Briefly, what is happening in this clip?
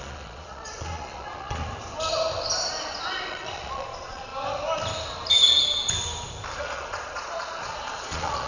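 Basketball bouncing on a hardwood gym floor during a game, the dribbles coming in runs of low thumps. Crowd chatter carries through the gym, with a few short, sharp high sounds.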